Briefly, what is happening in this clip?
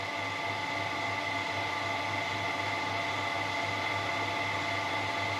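Harrison M300 metal lathe running at 370 RPM on new drive V-belts with freshly changed headstock and gearbox oil.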